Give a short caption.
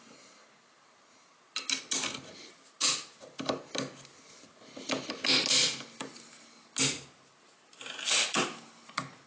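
Steel parts of a Stgw. 57 trigger housing clinking and scraping as a coil spring and the hammer are worked into the housing by hand.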